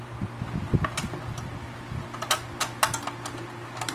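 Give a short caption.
Irregular metallic clicks and taps from the steel levers and linkage of an opened mechanical dial bathroom scale being handled, a few sharper clicks standing out among lighter ticking.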